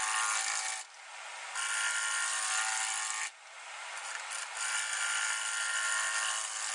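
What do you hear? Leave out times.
Bowl gouge taking a roughing cut into a spalted beech bowl blank spinning on a wood lathe: a rasping, scraping sound of wood being cut away.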